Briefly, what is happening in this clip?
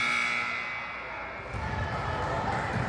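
Youth basketball game sounds: a ball bouncing on the court amid voices.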